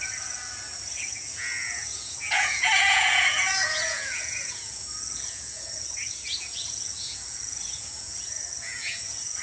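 A rooster crows once, about two and a half seconds in, the loudest sound here, over scattered small-bird chirps and a steady high insect buzz.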